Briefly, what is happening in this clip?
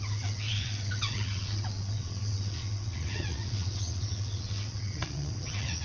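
Rose-ringed parakeets calling.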